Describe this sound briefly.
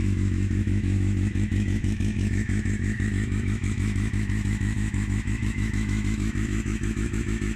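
Kawasaki Z750R's inline-four engine started from cold.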